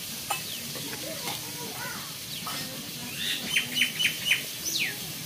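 Birds chirping: a quick run of four short falling whistled notes about the middle, among scattered sweeping chirps, with a few faint ticks.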